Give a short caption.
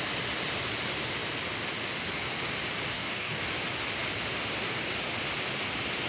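Water pouring over the rim of a reservoir wall and falling onto rocks, a strong, steady rush of falling water close to the microphone.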